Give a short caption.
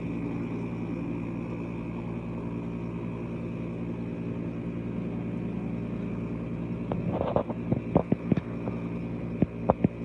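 PZL W-3 Sokol helicopter in flight, its twin turboshaft engines and rotor making a steady sound with a high whine.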